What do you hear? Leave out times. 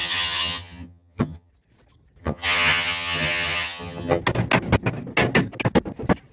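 Angle grinder with a cutoff wheel cutting sheet metal, in several bursts of steady high grinding noise broken by short pauses.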